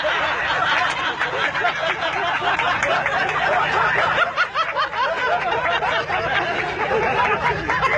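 A group of men laughing together, many overlapping chuckles and snickers that carry on without a break.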